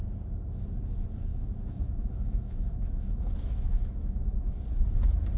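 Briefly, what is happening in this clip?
Low, steady rumble of a car heard from inside the cabin, engine and tyres at low speed.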